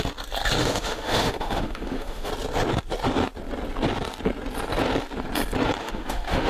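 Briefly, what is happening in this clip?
A person biting and chewing frozen passion fruit shaved ice right at a clip-on microphone: a close, rapid, continuous run of crisp crunches.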